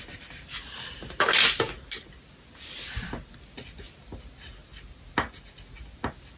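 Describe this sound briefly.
Felt-tip markers scratching faintly on paper as a small drawing is made, with a few sharp clicks and knocks.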